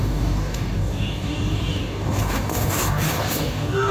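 Fish flesh and skin being sliced against the upright blade of a boti, heard as faint, short scraping strokes, a few of them in the second half.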